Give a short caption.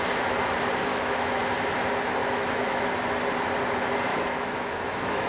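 Airbus A220-300's Pratt & Whitney PW1500G geared turbofans running at low taxi thrust.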